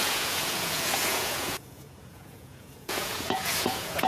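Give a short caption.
Water poured into a hot iron kadai of cooking halwa mixture, hissing loudly as it hits the hot pan and boils off in steam.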